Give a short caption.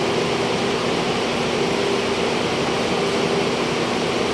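Steady hum of a cold room's refrigeration evaporator fans.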